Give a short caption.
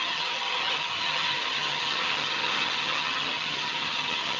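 Vertical band sawmill running and ripping timber: a loud, steady hiss of the blade cutting through the wood.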